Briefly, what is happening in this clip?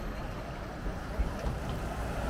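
Road traffic passing on the bridge roadway.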